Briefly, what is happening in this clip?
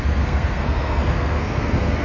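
Jet airliner engines.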